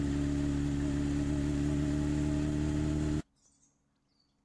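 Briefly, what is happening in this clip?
Motorcycle engine running at a steady pace with wind rushing over the microphone.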